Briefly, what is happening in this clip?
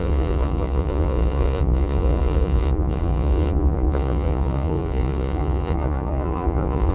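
Car engine and road noise heard from inside the cabin as the car accelerates out of a slow curve.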